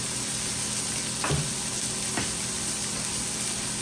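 Sautéing onions, peppers and tomatoes sizzling steadily in butter in a frying pan, with two light knocks about a second apart near the middle.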